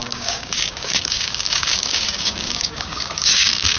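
Airsoft BBs being pushed from a clear speed loader into a rifle magazine: a quick run of small clicks and rattles, with glove and gear rustling and a louder rustle near the end.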